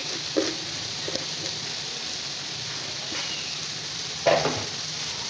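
Steady sizzling of vegetables frying in oil in a metal wok as shredded cabbage and green onion are tipped in from a plastic bowl. A few short knocks sound over the sizzle, the loudest about four seconds in.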